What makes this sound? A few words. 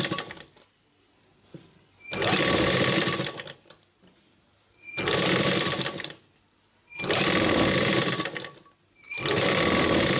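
sewing machine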